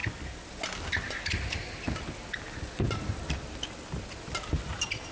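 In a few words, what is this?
badminton racket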